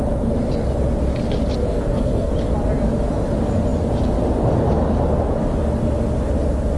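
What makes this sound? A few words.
choir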